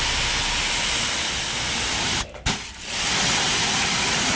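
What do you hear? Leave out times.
High-pressure water jet from a Gaocheng GC-RS3 2300 W electric pressure washer spraying a truck's radiator and front end, a steady hiss.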